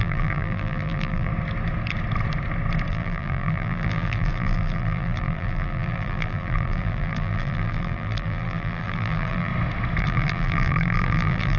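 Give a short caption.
Vehicle driving along a road, filmed from outside: a steady low rumble of wind and road noise, with a faint engine tone that rises and falls.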